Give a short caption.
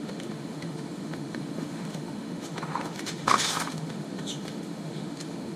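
Mourning doves pecking at seed in a plastic feeder dish: scattered light clicks and ticks.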